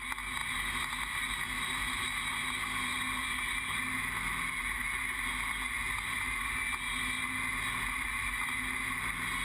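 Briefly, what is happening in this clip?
Stock car's engine heard from inside the cockpit, running hard under a steady roar of wind and road noise; its pitch rises and falls several times as the driver comes off and back onto the throttle.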